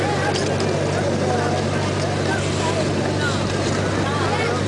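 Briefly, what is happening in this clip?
Miniature park train running with a steady low drone as the cars roll along.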